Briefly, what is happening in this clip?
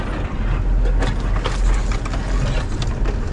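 Toyota Tacoma pickup's engine running steadily at crawling speed over a rough dirt trail, heard from inside the cab. Scattered clicks and knocks come through from the truck going over the ground.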